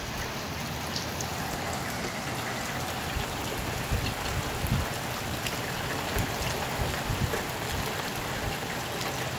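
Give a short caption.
Steady rain falling, with low gusts of wind on the microphone now and then.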